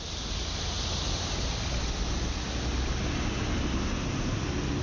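Steady rush of floodwater as a car ploughs through it on a flooded road, pushing up a churning wake.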